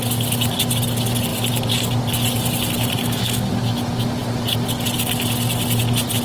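A stirring stick scraping fast around the inside of a small cup, working dry pigment powder into GAC 100 medium to make a paste: a scratchy rasp with a few brief pauses, easing off near the end.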